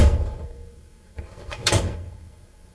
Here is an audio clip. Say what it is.
Multiple takes on opening and closing an oven door.
A pair of Sennheiser ME64s into a Tascam DR40.
close, closing, door, open, opening, oven